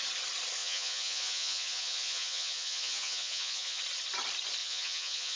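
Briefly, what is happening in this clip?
Beef short ribs sizzling steadily as they sear in hot oil in an enameled cast-iron Dutch oven, with a couple of light clicks from the tongs turning them.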